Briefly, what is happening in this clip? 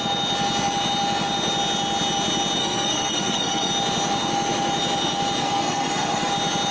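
CH-47 Chinook tandem-rotor helicopter heard from inside the cabin while hovering with a sling load on the cargo hook. Its engines and rotors make a steady, dense noise with a constant high whine over it.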